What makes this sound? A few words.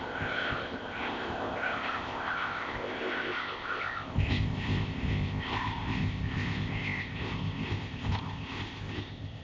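steam locomotive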